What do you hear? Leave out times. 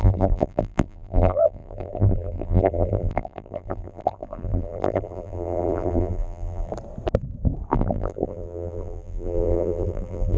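Muffled underwater water noise picked up by a submerged action camera.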